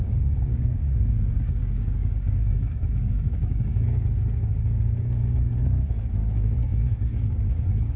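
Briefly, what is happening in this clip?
Adventure motorcycle engine running on a gravel road, heard from a camera mounted on the bike, under a heavy low rumble.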